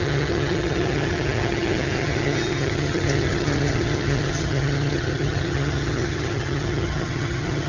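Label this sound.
truck engine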